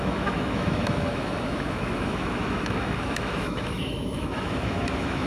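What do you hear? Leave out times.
Ex-Amtrak EMD F40PH diesel locomotives running with a steady low engine drone, with a few faint scattered clicks.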